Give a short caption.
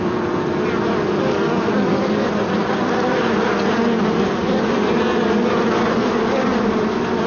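Many bees buzzing together in a beehive: a steady, dense hum of overlapping wing-beat tones that waver slightly in pitch, with no pauses.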